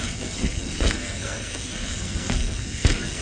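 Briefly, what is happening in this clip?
Trek Remedy full-suspension mountain bike ridden fast down a dirt trail, heard from a helmet chin-mounted camera: constant wind rush and tyre noise, with frequent sharp knocks and rattles from the bike over bumps and roots.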